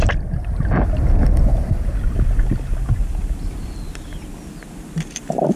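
Water noise picked up by an underwater camera: loud splashy rushes at the start and again about half a second in, as water moves and a hand knocks near the housing, dying away to a faint low hiss in the second half.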